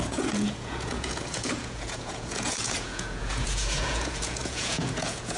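Scissors snipping at tape on a cardboard box, faint, with light rustling and a few small clicks from handling; the sharpest snip comes about two and a half seconds in.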